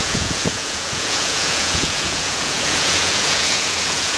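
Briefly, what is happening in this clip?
Steady rush of wind and breaking sea around a small sailing yacht under way in rough water, with wind buffeting the microphone. A few brief knocks stand out over the noise.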